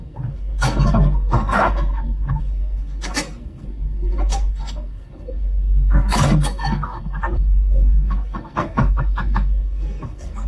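Plastic toy horse stable and horse figurines being handled: irregular clicks, taps and light rubbing as the hinged stall door is swung shut and the figurines are set down on the tabletop, over a steady low hum.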